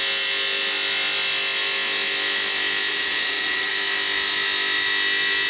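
Water-cooled diamond blade of a CNC five-axis bridge saw cutting a curved kerf through a stone slab: a loud, steady high-pitched whine made of several sustained tones.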